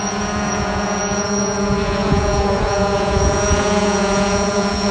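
White DJI Phantom-style quadcopter drone hovering close by, its rotors giving a steady, many-toned buzzing whine.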